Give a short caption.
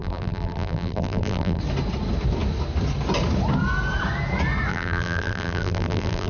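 Amusement-park kiddie train rolling along its track: a steady low rumble with clacking of the wheels.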